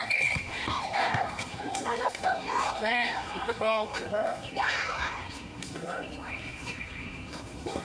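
Children and a man calling and shouting over each other outdoors during a rugby passing drill. A few sharp slaps come early on as the rugby ball is caught in hands.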